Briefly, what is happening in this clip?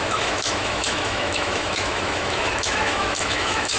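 Close-miked chewing of a mouthful of mutton curry and rice.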